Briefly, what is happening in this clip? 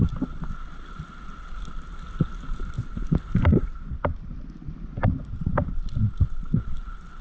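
Underwater sound picked up by a diver's camera: irregular muffled knocks and clicks over low water rumble, with a faint steady high tone.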